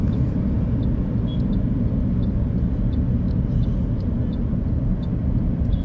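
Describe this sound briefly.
Road noise heard inside a moving car's cabin at highway speed: a steady low rumble of tyres and engine.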